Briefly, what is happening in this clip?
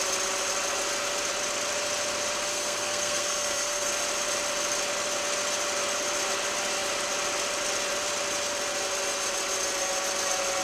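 Case 885XL tractor's diesel engine running steadily while the tractor drives along the road, heard close to the exhaust stack.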